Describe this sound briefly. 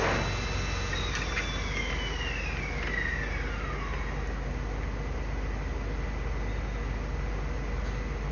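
Electric motors of two small brushless underwater thrusters whining as they run out of water on remote control. Early on a whine winds down and falls in pitch. Later the motors repeatedly spin up with a rising whine, hold speed briefly and cut off, about seven short bursts over a steady low hum.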